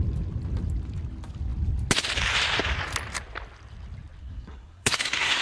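Two hunting rifle shots about three seconds apart, each sharp crack trailing off in a rolling echo for about a second.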